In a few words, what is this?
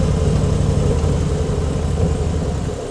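motorcycle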